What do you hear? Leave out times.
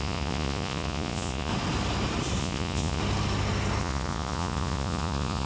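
Diesel engines of railroad tie-replacement machines running with a steady low hum.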